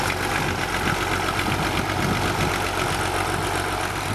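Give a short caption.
Fordson Super Major's four-cylinder diesel engine running steadily under load while pulling a mounted plough through stubble.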